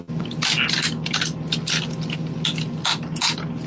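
Makeup products being handled: a quick, irregular run of small plastic clicks and rattles starting about half a second in and stopping near the end, over a low steady hum.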